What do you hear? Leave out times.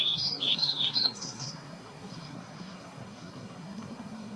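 A small bird chirping in four quick bursts of rapid, high notes, over a steady low hum.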